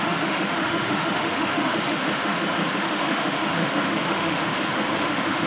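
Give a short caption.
Steady background noise with faint, indistinct voices in it.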